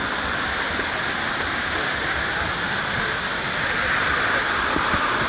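Steady rush of falling water from a nearby waterfall, with a few faint knocks of footsteps on wooden trail steps.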